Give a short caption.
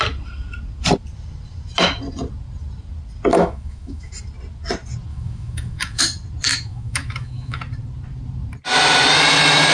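Scattered light metal clinks and taps of a wrench and pliers on nuts, bolts and washers while plywood caster wheels are bolted together.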